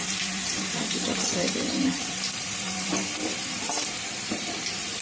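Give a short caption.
Masala-coated chicken pieces deep-frying in oil in a metal wok: a steady sizzle, with a spatula scraping and knocking against the wok as the pieces are turned and lifted out.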